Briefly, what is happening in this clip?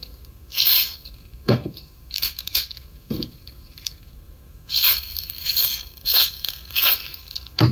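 Hard plastic toy parts clicking and knocking as they are handled and pulled apart.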